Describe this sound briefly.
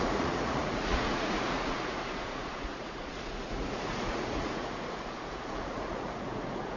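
Ocean surf: waves washing in and drawing back.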